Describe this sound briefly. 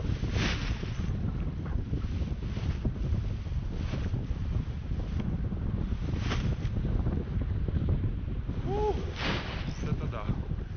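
Airflow of a paraglider in flight rushing over the camera's microphone: steady low wind noise, with a few brief louder gusts.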